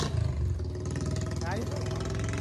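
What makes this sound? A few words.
motorcycle engine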